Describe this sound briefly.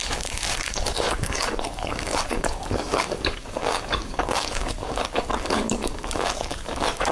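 Biting into a crispy fried Vietnamese spring roll (chả giò) wrapped in lettuce, picked up close by a clip-on microphone.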